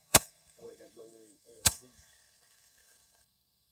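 Two sharp firework bangs about a second and a half apart, with people's voices between them.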